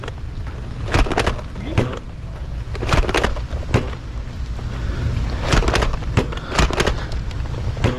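Dart Zone Max Tomcat foam-dart blaster being primed and fired over and over: clusters of plastic clacks, each followed by one sharp snap of a shot, about four shots in all.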